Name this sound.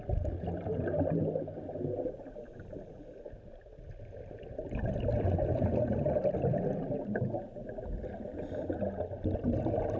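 scuba bubbles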